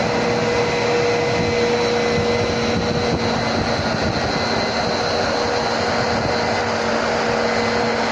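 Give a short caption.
Tractor with a front snow plow blade, its engine running steadily with a steady hum.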